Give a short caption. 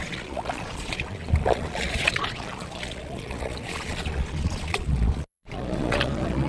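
Kayak paddles dipping and splashing in the canal water in irregular strokes.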